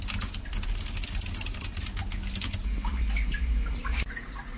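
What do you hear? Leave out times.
Typing on a Perixx PeriBoard-328 mechanical keyboard with Kailh Brown tactile switches.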